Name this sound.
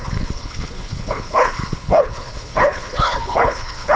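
dog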